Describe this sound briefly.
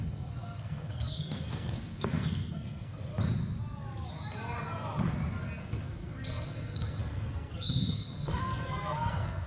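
Dodgeballs thrown during play, thudding and bouncing on the hard court floor several times at irregular moments, with players' voices calling out in an echoing sports hall.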